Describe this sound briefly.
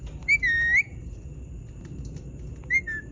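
Indian ringneck parakeet calling.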